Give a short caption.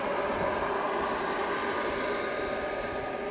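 Jetcat P120 model jet turbine whining as the model lands and rolls out, settling to a lower pitch.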